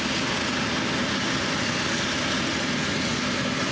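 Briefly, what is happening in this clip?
Claas Jaguar 970 forage harvester and tractor running steadily while maize is chopped and blown into a silage trailer, with a steady engine hum under the noise.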